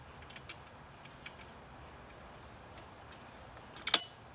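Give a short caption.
Scattered clicks and taps of a wrench working the last bolt on a poly dump cart during assembly.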